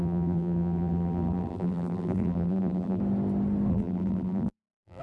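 A car engine droning steadily, heard from inside the cabin while driving at speed. It breaks briefly about two seconds in and resumes a little higher in pitch, then cuts off abruptly near the end.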